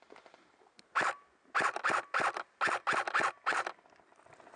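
Airsoft rifle firing: one shot about a second in, then a quick string of about nine single shots at four to five a second.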